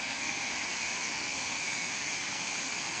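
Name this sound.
weir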